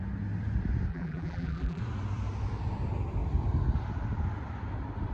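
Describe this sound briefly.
Road traffic at an intersection.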